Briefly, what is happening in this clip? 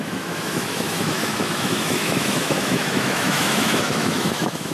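Wind buffeting the microphone of a moving vehicle, an uneven gusting rush over dull road and engine noise.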